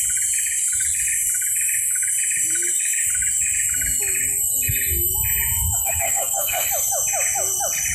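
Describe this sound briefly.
Siamang calling.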